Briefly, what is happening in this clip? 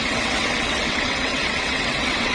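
Log band sawmill running, its blade sawing through a teak log: a steady machine noise with a high hum.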